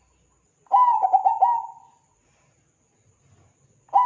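Zebra dove cooing: a quick run of several short coo notes about half a second in, then a second run starting near the end.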